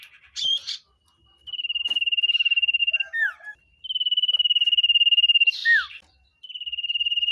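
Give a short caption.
Common iora (sirtu, cipoh) singing loudly, a male in breeding condition.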